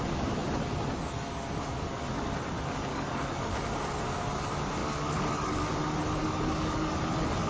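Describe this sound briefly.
Heavy wind rushing over the microphone of a Honda CBR125 ridden at road speed, with its single-cylinder engine running steadily underneath.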